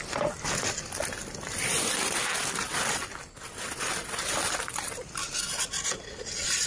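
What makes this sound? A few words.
footsteps in leaves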